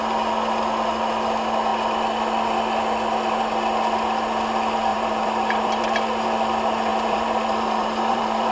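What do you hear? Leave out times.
Hot-air popcorn popper roasting coffee beans: its fan and heater blow steadily over a constant motor hum, with the beans tossed about in the air stream.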